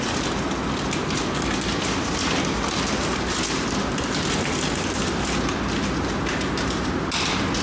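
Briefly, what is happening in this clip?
Steady room tone with a few small clicks and rustles of things being handled, a wallet and sample-kit packaging.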